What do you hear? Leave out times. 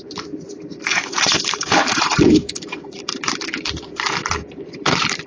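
Hockey card pack wrapper being torn open and crinkled by hand. A few sharp crackles come first.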